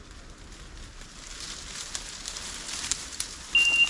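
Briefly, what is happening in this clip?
Dry undergrowth crackling and rustling, as of someone pushing through brush on foot.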